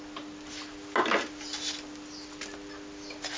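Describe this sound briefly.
Steady hum from an electric potter's wheel. Over it come occasional knocks and scuffs as hands press dents into a wet clay vase.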